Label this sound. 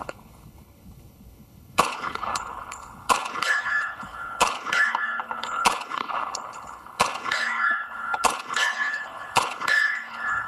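gunshots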